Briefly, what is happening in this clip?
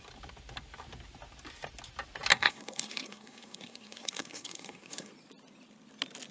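Clicks, taps and rattles of car interior plastic trim and wiring being handled by hand, with several sharp snaps.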